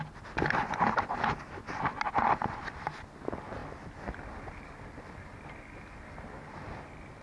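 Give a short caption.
Rustling and clattering of hands handling fishing gear in a boat.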